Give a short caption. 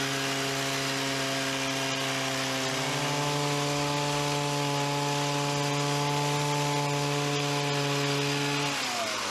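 Small two-stroke engine of a backpack-powered tea harvester running at high speed.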